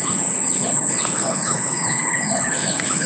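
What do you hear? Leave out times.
Garden ambience: a steady high-pitched insect drone.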